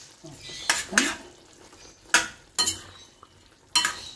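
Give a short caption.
Metal spatula stirring chicken curry in a stainless-steel kadai.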